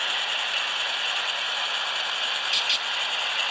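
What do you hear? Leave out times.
Model train locomotives running along the layout track: a steady mechanical whirring of motor and gears.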